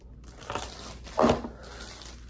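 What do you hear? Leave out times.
Packaging crinkling and tearing softly as the next item is unwrapped.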